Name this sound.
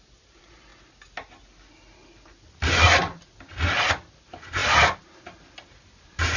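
card scraper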